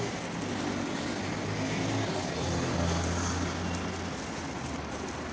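Low hum of a vehicle engine running close by, swelling toward the middle and fading near the end, over general street noise.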